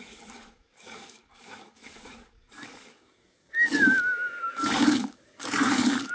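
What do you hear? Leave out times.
Hand milking.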